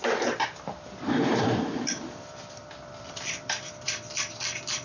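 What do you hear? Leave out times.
Hand stone rubbed over the aluminium fitment tabs on the front of an LMT MARS-H upper receiver, taking down material so the tight takedown pins will fit. It goes in quick runs of short strokes broken by pauses.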